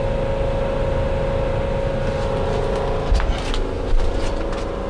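Atwood Hydroflame 8520 RV furnace running on a test fire after a new igniter was fitted: steady blower hum with a constant tone. A few light clicks and a knock come about three to four seconds in.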